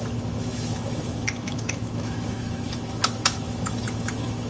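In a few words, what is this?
hum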